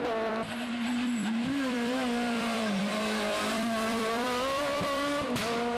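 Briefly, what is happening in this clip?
Renault Clio rally cars' four-cylinder engines revving hard at high rpm through corners, the pitch wavering up and down as the throttle is lifted and reapplied.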